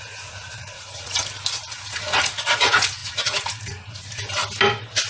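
A wooden spoon stirring and scraping thick, frying masala in a metal pot, keeping it from sticking to the bottom. The run of short, irregular scrapes and knocks starts about one and a half seconds in, with the loudest knock near the end.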